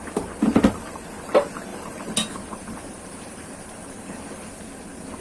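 A glass pot lid clattering as it is set on a pot: several short knocks and a sharp clink in the first two and a half seconds. A pot of salted vinegar water with diced eggplant bubbles faintly and steadily underneath.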